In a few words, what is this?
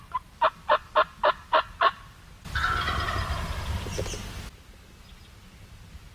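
wild turkey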